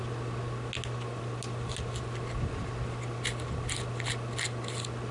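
A series of short, sharp clicks and snips of small handwork on the paper-towel mask: a few about a second in, then a quicker cluster near the end, over a steady low hum.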